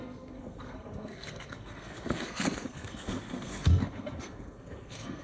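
A leather backpack being handled and turned over: rustling and scuffing, then one dull thump about three and a half seconds in as it is dropped back onto the table.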